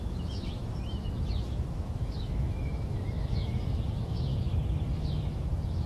singing birds, plane crossing the sky and in the background the sound of the motorway a1
the city, the country & me: may 6, 2011
Solingen, Germany